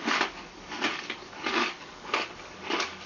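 A person chewing a thick-cut potato crisp with the mouth closed: about six crunches at an even pace.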